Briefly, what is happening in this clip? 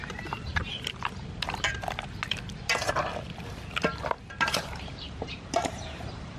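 Metal spoons stirring and scraping marinated pork ribs in a stainless steel bowl, with irregular clinks of spoon on bowl.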